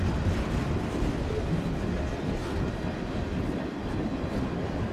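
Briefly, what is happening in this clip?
Freight train of covered grain hopper cars rolling steadily past, steel wheels running on the rails.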